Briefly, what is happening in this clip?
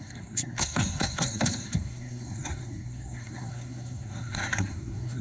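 Pneumatic coil roofing nailer driving nails into asphalt shingles.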